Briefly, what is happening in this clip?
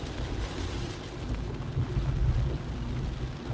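Rain on a small car, heard from inside the cabin over the low rumble of the engine and tyres on the wet road.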